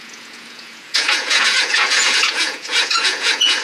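Renault Clio's 1.2-litre Energy engine being cranked in a restart attempt after it was run without oil or coolant until it failed: a loud, irregular clatter that starts suddenly about half a second in.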